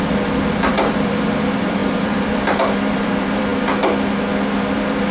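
Button clicks on a CEREC acquisition unit's trackball as the crown margin is traced on screen: about six short clicks, some in quick double-click pairs, a second or two apart. Under them runs a steady electrical hum from the unit.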